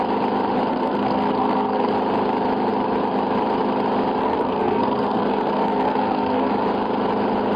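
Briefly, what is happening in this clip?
Walk-behind lawn mower's small engine running steadily, left running to use up its fuel before winter storage. Its speed sags slightly a couple of times.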